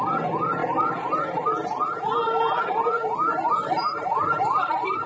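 Ambulance siren on a fast yelp: a rising wail repeating about four times a second.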